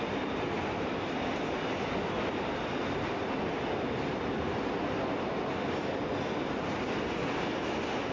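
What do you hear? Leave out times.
A New York City subway car running through a tunnel, heard from inside the car: the steady noise of the wheels on the rails and the running gear, with a faint high whine above it.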